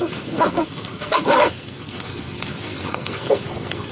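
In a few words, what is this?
dog eating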